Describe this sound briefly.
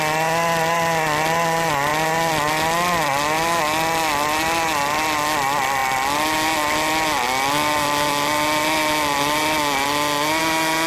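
Husqvarna 550 XP two-stroke chainsaw with a modified muffler running at full throttle while cutting through a large log, its pitch wavering as the chain bogs and frees in the wood.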